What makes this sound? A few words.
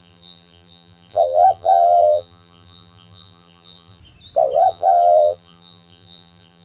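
dove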